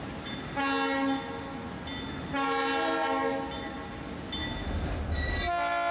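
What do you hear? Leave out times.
Diesel locomotive air horn sounding a long series of short blasts.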